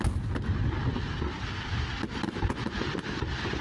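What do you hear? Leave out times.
Fireworks display.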